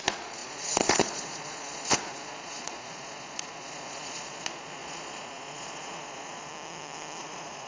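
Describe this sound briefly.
MIG welding arc in spray transfer on a Miller Millermatic 255 with 90/10 argon/CO2 shielding gas, running at 27 volts and 425 inches per minute wire feed on quarter-inch plate.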